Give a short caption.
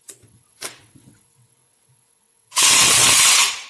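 Airsoft AEG gearbox with a Big Dragon M160 high-speed motor, run on an 11.1 V LiPo, firing on full auto.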